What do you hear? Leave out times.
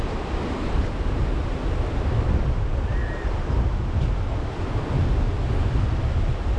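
Ocean surf washing on a beach, with wind buffeting the microphone.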